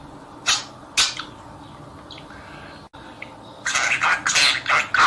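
Budgerigar giving two short chirps about half a second in, then a fast run of chattering warble from about four seconds.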